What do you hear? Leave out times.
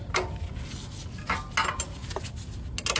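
Wrench working on the bolts of a small gas engine: irregular metal clicks, clinks and scrapes as the tool is fitted and turned, over a low rumble.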